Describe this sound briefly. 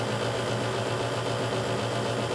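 Standard 80% gas furnace running in its heat-up stage: the combustion inducer motor running and the burners lit, a steady even hum. The indoor circulating blower is still off while the heat exchanger warms.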